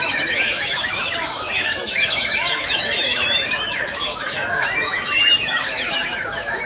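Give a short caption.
Many caged white-rumped shamas (murai batu) singing at once in competition: a dense chorus of rapid whistled phrases, chirps and trills, with some held high whistles now and then.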